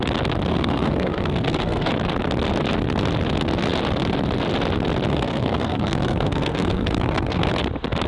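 Steady rush of wind on the microphone over the road noise of a moving car, with one brief dip shortly before the end.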